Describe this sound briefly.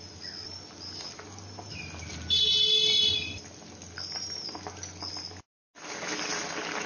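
Fish curry gravy boiling in a pan, a steady bubbling with scattered pops.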